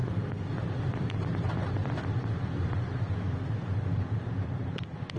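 Car cabin while driving in heavy rain: a steady low rumble of engine and tyres on the wet road, with scattered sharp ticks of raindrops striking the windscreen.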